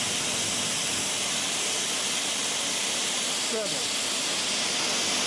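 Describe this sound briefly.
White noise played through an Edifier D12 Bluetooth stereo speaker with its front grille removed: a steady hiss. Its tone shifts several times, brighter or duller, as the bass and treble controls are turned.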